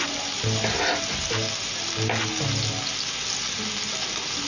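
Beef burger patties frying on a hot flat griddle with a steady sizzle, and a couple of sharp knife clicks as an onion is sliced.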